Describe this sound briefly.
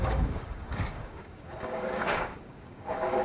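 Wood scraping and sliding by hand in short, irregular strokes, a few of them squeaky.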